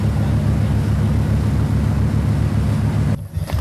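A dive boat's engine running steadily at cruising speed, a low drone under the hiss of rushing water and wind. Near the end the hiss drops away for a moment while the low drone carries on.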